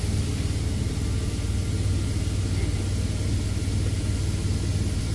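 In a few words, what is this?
frying pan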